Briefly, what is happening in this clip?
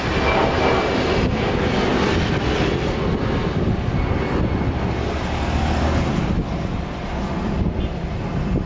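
Airbus A320 jet airliner climbing out just after lift-off, its engines at take-off power giving loud, steady jet noise with a deep rumble underneath. Some wind buffets the microphone.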